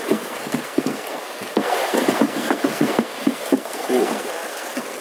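Salmon fishwheel turning in fast river current: rushing water and water spilling off its wire baskets, with irregular short knocks from the turning wooden and pipe frame.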